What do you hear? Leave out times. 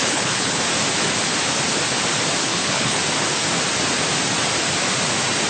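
Steady, loud hiss of static, even throughout, with no other sound over it.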